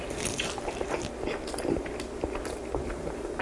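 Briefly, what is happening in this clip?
Close-miked chewing of a mouthful of congealed seasoned rice, with soft wet clicks and smacks of the mouth at an irregular pace.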